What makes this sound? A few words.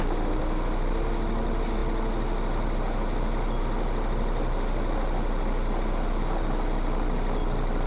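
diesel engine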